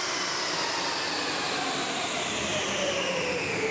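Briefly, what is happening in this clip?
Smart ForTwo on a rolling-road dyno coasting down after a run.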